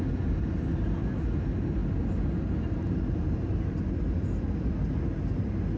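Airliner cabin noise heard at a window seat: a steady, even rumble of engines and airflow, strongest in the low end.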